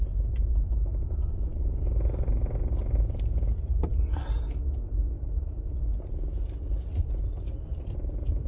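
Car being driven, heard from inside: a steady low rumble of engine and tyres, with a few light clicks.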